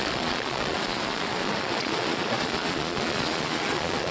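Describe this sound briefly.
Sea water sloshing and splashing around a sea kayak's hull and against rock walls, with wind buffeting the microphone.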